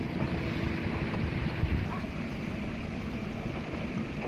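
Steady rush of a shallow river flowing over stones.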